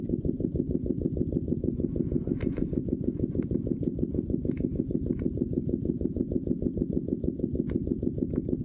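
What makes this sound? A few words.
engine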